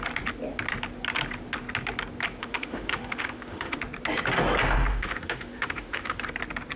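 Typing on a computer keyboard: irregular quick key clicks, with one brief louder rustle a little after halfway.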